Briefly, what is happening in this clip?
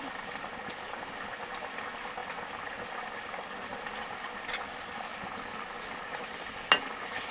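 Chicken gravy simmering in a wok over a wood fire, a steady bubbling with scattered small ticks.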